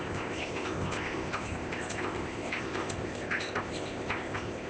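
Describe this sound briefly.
Bouillon cube production machinery running.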